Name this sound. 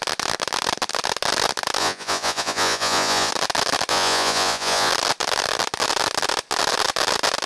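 firework fountain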